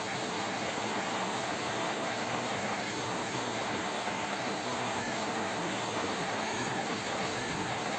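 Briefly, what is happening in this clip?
Hail pelting down onto a road and ground already covered in hailstones: a dense, steady rush of countless small impacts.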